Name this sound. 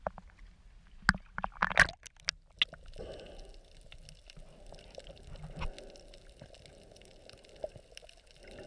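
water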